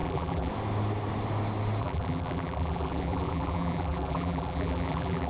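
Boat motor running steadily at speed, a low even drone, with the rush of the wake churning behind the stern.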